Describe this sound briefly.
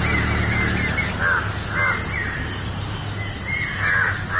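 Birds calling: runs of short, repeated calls throughout, over a steady low hum.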